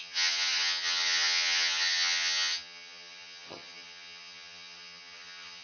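Salt grinder grinding salt in two runs over about two seconds, a brief break between them, followed a second later by a single short knock.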